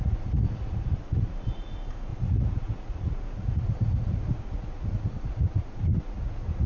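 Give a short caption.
Muffled, irregular low rumbling and thumping on the lecture's microphone feed, with a faint steady hum underneath, during a fault in the audio.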